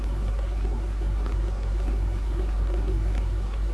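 Steady electrical mains hum, a low buzz at about 50 Hz with a ladder of overtones above it, unchanging throughout.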